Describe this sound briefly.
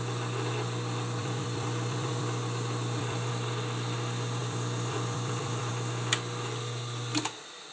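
Metal lathe running slowly with a steady hum while a single-point tool cuts an internal thread in a brass part.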